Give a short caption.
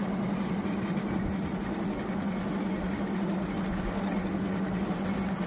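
Small engine of a motorized railcart running steadily at a constant pitch as the cart travels along the rails.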